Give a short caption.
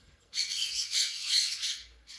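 Caged parrots screeching: three runs of harsh squawks.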